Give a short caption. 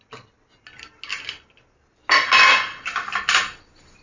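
Stainless pressure cooker lid being opened and lifted off: a few light metal clicks and scrapes.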